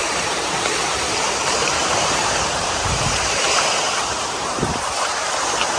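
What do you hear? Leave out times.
Wind rushing over the microphone.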